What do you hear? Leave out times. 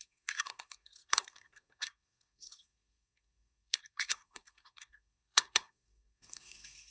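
Scattered sharp clicks and taps of small plastic containers being handled and set down.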